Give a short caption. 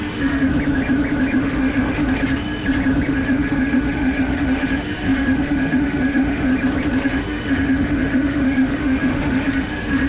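Creality K1C 3D printer printing at high speed: a steady mechanical drone and whine as the print head sweeps back and forth.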